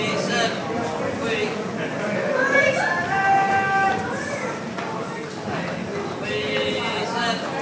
London Borough of Southwark, Greater London, UK - Evening Standard Vendors London Bridge Station
Duo by two Evening Standard Vendors during the evening rush hour.